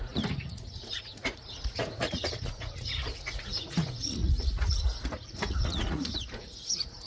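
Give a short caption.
Washing up by hand: water pouring and dripping, with scattered clinks and knocks of dishes and plastic jugs being handled. Occasional animal calls.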